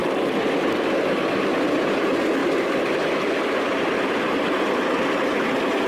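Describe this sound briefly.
Steady running noise of a ride-on miniature park railway train in motion: its wagon wheels rolling on the rails close by, with no breaks.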